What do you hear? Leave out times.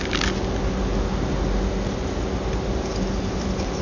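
Hands crushing and crumbling reformed gym chalk in a bowl of loose chalk powder: soft crunching and crumbling with scattered sharper cracks.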